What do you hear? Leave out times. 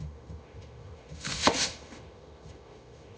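A kitchen knife cutting a peeled onion into wedges on an end-grain wooden cutting board.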